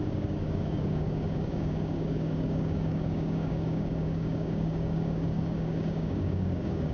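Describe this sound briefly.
Cummins ISC diesel engine of a Blue Bird CS transit bus heard from inside the cabin while driving, its drone stepping in pitch several times as the bus pulls along.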